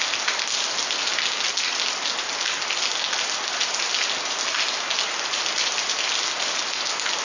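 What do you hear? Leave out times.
Steady rain falling on a garden and patio, heard from a living-room window: an even, dense hiss of drops with many small splashes and ticks.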